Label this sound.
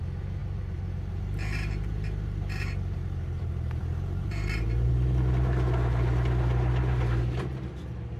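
vehicle engine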